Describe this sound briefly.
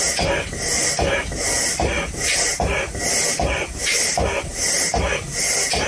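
A 14-inch Belbal latex balloon being blown up by mouth.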